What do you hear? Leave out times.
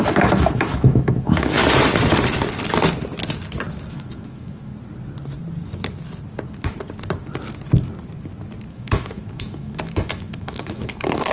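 Printed wrapper being crinkled and torn off a plastic surprise egg by hand, in several bursts, with sharp plastic clicks in between as the capsule and small plastic packets are handled.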